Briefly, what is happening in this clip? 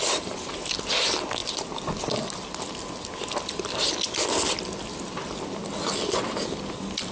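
Close-miked eating sounds: roast chicken being bitten into, torn by hand and chewed, in irregular wet bites and chews with a few louder crunchy bites spread through.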